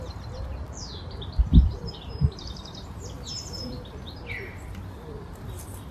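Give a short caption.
Outdoor birdsong: several wild birds chirping and whistling throughout.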